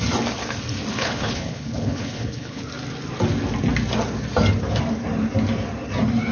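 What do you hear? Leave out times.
Boiled chickpeas sizzling in hot spiced oil and masala in a pan as they are stirred in with a spoon, which knocks and scrapes against the pan a few times.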